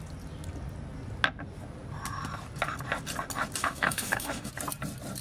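Stone muller (nora) worked over a flat stone grinding slab (shil), crushing cumin and coriander seeds with a little water. A sharp knock comes a little under one and a half seconds in, then a run of gritty scrapes and clicks several times a second as the stone is rocked back and forth.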